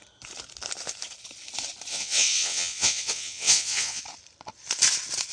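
Crinkling and rustling of plastic and paper first aid packets as hands rummage in the kit and draw out an instant cold compress pouch. The crinkles come unevenly and are loudest in the middle and again near the end.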